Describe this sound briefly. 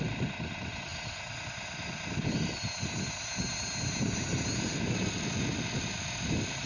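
Electric motors of a radio-controlled excavator whining as its boom and bucket move, over a steady low rumble.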